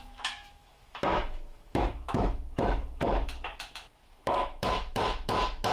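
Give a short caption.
Hammer driving nails into wood, in several quick runs of sharp blows with pauses between.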